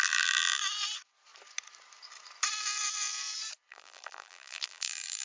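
Cordless jigsaw cutting through a plywood panel in three short runs with pauses between: a longer cut at the start, then two cuts of about a second each near the middle and near the end.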